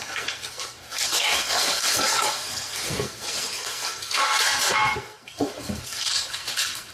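Hands rummaging inside a cardboard shipping box, packaging rustling and small loose parts clinking against each other in several bursts, loudest about four and a half seconds in.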